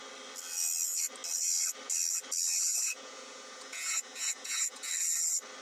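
Hand-held turning tool scraping a spinning wooden blank on a small wood lathe, in a series of short, high-pitched hissing strokes, each under a second long. The cutting stops shortly before the end.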